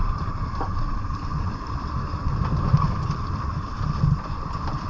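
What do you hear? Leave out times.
Wind buffeting the microphone on an open boat, over a steady low rumble.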